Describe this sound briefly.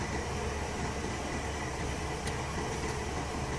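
Grove TM1500 truck crane's diesel engine running steadily with a low rumble, a faint thin steady whine above it.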